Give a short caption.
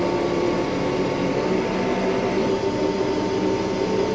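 Heavy wrecker's diesel engine running to drive its hydraulic winches as it drags a backhoe out of the water, a steady drone whose pitch wavers with the load.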